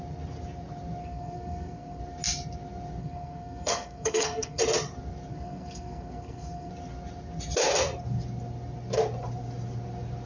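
Scattered sharp metal clicks and clinks of hand tools, pliers and a screwdriver, knocking against each other and the water heater's sheet-metal cover as it is fastened back on. There are about seven of them, the loudest about eight seconds in, over a faint steady hum.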